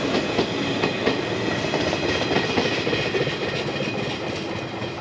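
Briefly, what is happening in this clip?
Electric multiple unit train pulling away: wheels clicking over rail joints and motor tones rising in pitch as it picks up speed.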